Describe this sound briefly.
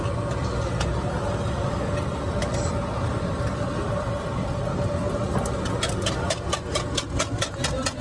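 A fork beating eggs against the inside of a steel mug.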